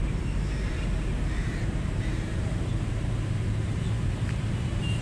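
Outdoor ambience: a steady low rumble, with faint, brief bird calls in the distance about one and a half to two and a half seconds in and again near the end.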